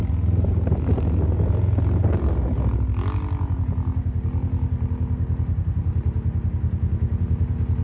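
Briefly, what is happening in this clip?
Side-by-side UTV engine running at low speed.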